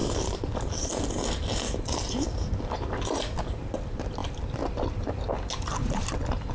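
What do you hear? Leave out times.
Close-up eating sounds of spicy bakso soup: wet chewing and slurping, with scattered sharp clicks and short hissy slurps throughout.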